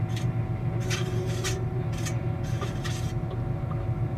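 Eddystone 840A valve shortwave receiver being tuned with no antenna connected: a steady hum from its speaker, broken by several short scratchy bursts of static and noise as the dial sweeps.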